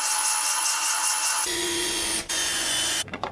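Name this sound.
power tools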